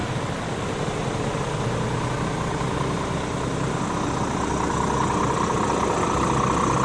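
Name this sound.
truck engine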